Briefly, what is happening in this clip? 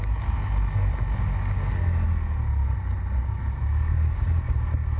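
Honda Rancher ATV's single-cylinder four-stroke engine running steadily as it rides a rough mud trail, a heavy low drone with frequent knocks and rattles from the bumps.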